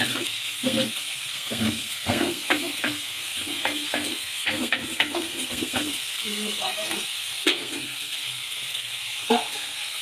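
Onion, garlic and tomato masala with fish frying on a hot tawa, with a steady sizzle, while a slotted spatula stirs and scrapes against the tawa in quick, irregular strokes; two sharper knocks come about seven and a half and nine and a half seconds in.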